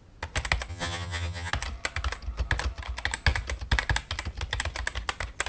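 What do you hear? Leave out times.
Computer keyboard typing: a fast, uneven run of key clicks.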